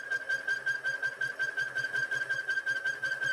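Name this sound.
milling machine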